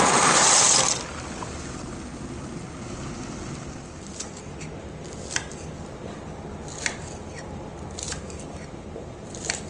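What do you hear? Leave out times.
Dry cellentani pasta poured from a cardboard box into a pot of boiling water.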